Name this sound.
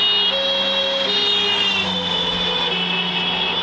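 siren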